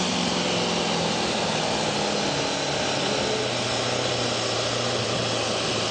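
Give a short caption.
Scania V8 diesel truck engine at full throttle under heavy load while pulling a truck-pulling sled.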